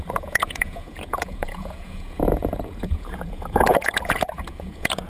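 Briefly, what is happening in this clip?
Seawater sloshing and gurgling against a GoPro's underwater housing as it bobs at the surface. It makes irregular sharp knocks and splashes.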